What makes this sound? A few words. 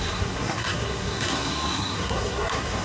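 kitchen utensils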